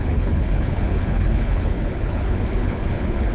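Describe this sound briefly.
Freight train rolling past at close range.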